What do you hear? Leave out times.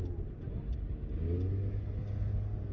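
50cc scooter engine running while riding, with heavy wind rumble on the handlebar-mounted camera's microphone.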